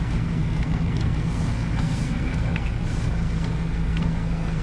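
Car driving steadily on an asphalt road, heard from inside the cabin: a constant low engine hum with tyre and road noise.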